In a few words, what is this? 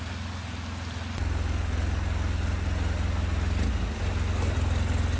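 truck engine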